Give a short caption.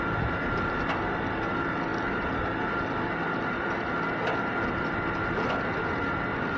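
Tractor engine running steadily under load while pulling a field cultivator through the soil.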